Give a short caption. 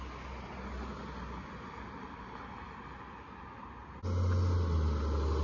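Street traffic.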